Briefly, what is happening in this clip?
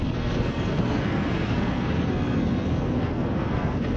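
ATV engine running steadily while the quad is ridden along a dirt trail, with wind buffeting the microphone.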